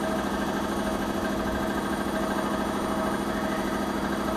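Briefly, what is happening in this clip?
Steady mechanical hum from a train standing at the station, its auxiliary equipment running. It holds several fixed tones without change.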